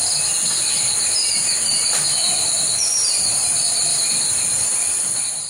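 Steady chorus of insects, a continuous high buzz, with a few brief bird chirps over it. It fades out near the end.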